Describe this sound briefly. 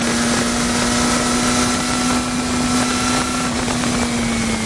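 Radical race car's engine heard onboard, with wind buffeting the microphone in the open cockpit. The engine note climbs as the car accelerates.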